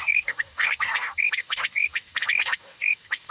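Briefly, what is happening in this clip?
Quails calling.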